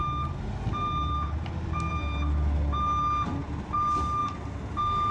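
Garbage truck's backup alarm beeping steadily, about one beep a second, over the truck's engine running. It gives only plain beeps instead of the truck's usual backup sound, which the filmer takes to be still messed up.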